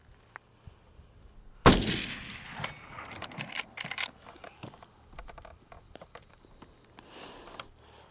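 A single shot from a Marlin Model 336CS lever-action rifle in .30-30 Winchester, loud and sharp with a long echoing tail. About a second later comes a run of sharp clicks.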